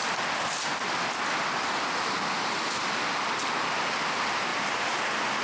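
A steady rushing noise, even and unchanging throughout, with a couple of faint clicks about half a second in.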